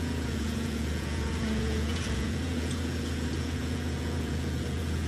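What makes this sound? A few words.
toy truck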